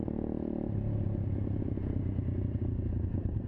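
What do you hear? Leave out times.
A 125cc single-cylinder four-stroke pit bike engine under way on the road.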